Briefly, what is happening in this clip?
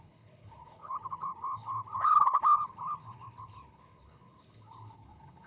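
Zebra dove (perkutut) singing.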